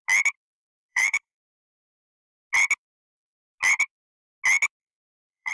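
A frog croaking: six short calls, roughly one a second, each a quick double note with silence between.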